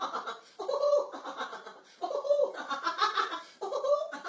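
A woman laughing in repeated bouts of about a second each, with short breaks between. Each bout opens on a held high note and breaks into quick pulses.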